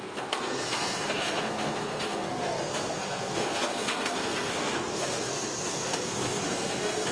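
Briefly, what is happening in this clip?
Aluminum walking floor of a trailer running: the slats slide and clack in a steady, continuous clatter of knocks, with a wavering hum underneath.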